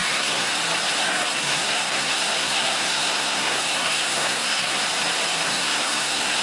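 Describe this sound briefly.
Envelope window patching machine running at speed, feeding and stacking paper envelopes: a steady, even hissing machine noise with no break.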